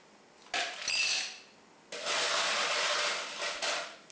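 Ice cubes being scooped and poured into a metal cocktail shaker. A clink with a brief metallic ring comes about a second in, then a couple of seconds of ice clattering into the tin, and a knock near the end.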